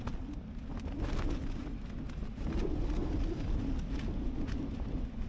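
Strong wind gusting against a KUIU Storm Star tent, heard from inside: a steady low rumble that swells and eases with the gusts as the wind shakes the tent about.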